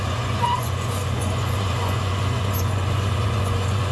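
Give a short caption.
A bulldozer's diesel engine running steadily under load, with scattered sharp clicks and clanks from the tracks and rock.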